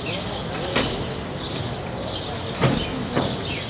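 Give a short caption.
Many small birds chirping steadily in short, repeated calls.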